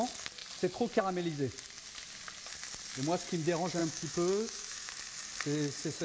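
Beef searing in hot fat in a cream-enamelled cast-iron cocotte, a steady sizzle, as the pieces are turned and moved against the enamel bottom with a fork. A few short pitched, voice-like sounds come and go over the sizzle.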